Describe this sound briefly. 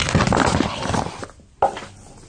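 Paper gift bag rustling and crinkling as a boxed phone is drawn out of it.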